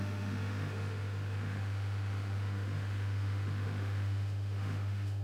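Electrolux PerfectCare 600 (EW6F3146EB) front-loading washing machine running, a steady low hum with a faint hiss over it.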